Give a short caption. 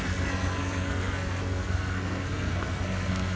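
Heavy diesel engine of a heavy-haul modular trailer rig running steadily at a low, even drone as the multi-axle combination creeps along.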